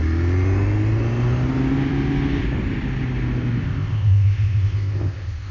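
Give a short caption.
BMW HP4's inline-four engine under way, its pitch climbing and falling as the bike speeds up and slows.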